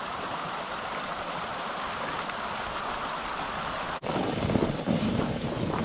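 Steady rush of an open mountain stream flowing between snow-covered rocks. About four seconds in it cuts off abruptly to rougher, rumbling wind noise on the microphone.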